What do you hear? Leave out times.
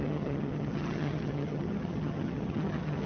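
A stream of sport motorcycles passing close by, many engines revving up and down at once in a loud, continuous overlapping drone.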